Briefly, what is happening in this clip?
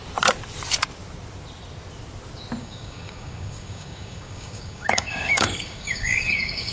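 Sharp clicks and knocks from handling a WE PX4 gas blowback airsoft pistol.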